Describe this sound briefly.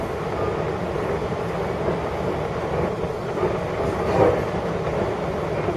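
Long Island Rail Road passenger train running at speed, heard from on board: a steady rumble of wheels on the track.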